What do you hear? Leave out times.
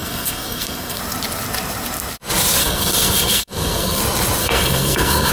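Food sizzling in a frying pan, heard in several short edited clips.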